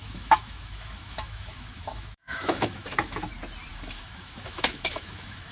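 Scattered light clicks and knocks of bowls and kitchen utensils being handled, with birds calling faintly in the background.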